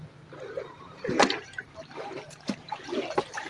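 Floodwater splashing and trickling, in irregular sloshes with one sharper splash about a second in.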